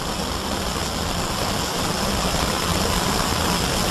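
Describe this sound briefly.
Loud, dense wall of noise from many video soundtracks played over one another at once, so that no single sound can be picked out.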